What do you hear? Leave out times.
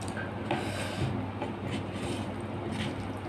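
Fingers squishing and mixing basmati rice with fish curry on a ceramic plate, with a few sharp taps against the plate. A steady low hum runs underneath.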